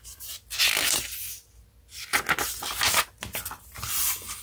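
A picture book's paper page being turned by hand: two rounds of paper rustling, with a sharp flap about three seconds in.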